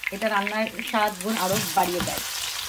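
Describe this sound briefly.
Sliced onion and whole spices (bay leaves, cinnamon, black pepper, cloves) sizzling in hot oil in a non-stick pan, with a silicone spatula stirring them.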